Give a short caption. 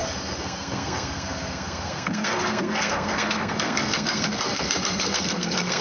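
Diesel excavator engines running under load.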